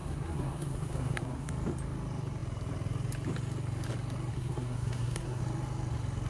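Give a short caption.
Motorcycle engine running at a steady pace while riding, with scattered short clicks and rattles over it.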